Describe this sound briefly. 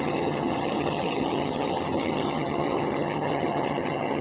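1949 Spit-Fire A-100 alcohol blow torch burning with a steady hiss of its flame.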